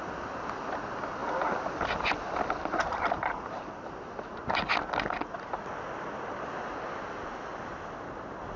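Steady sound of surf and wind, with a cluster of sharp clicks and knocks about one and a half to three seconds in and another about four and a half seconds in, from fishing gear being handled in the crate on a loaded fishing kayak.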